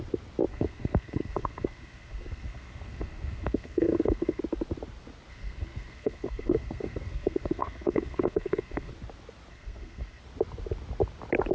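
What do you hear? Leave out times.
A person's stomach gurgling and rumbling in irregular bursts.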